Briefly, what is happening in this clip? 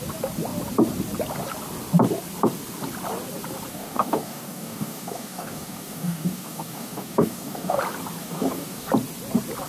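Choppy water lapping and slapping against a small boat's hull.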